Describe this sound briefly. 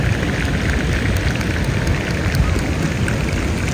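Steady, even noise like surf on a beach, with faint scattered crackles from distant fireworks.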